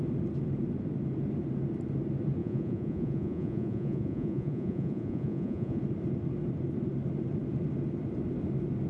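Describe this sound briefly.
Steady cabin noise of a Boeing 737-800 with CFM56 turbofans, heard from the rear economy cabin on descent toward landing: a constant engine and airflow drone with a steady low hum.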